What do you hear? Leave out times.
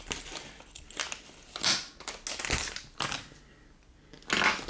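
A plastic antistatic bag crinkling as it is snipped open with scissors and handled, in a few short bursts.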